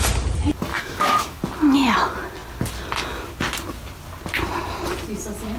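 Footsteps and scattered light knocks and clicks of people moving over loose boards and debris on a basement floor, with a brief faint voice about one and a half seconds in.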